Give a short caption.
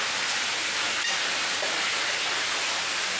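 Pancake frying in a buttered nonstick pan: a steady soft sizzle.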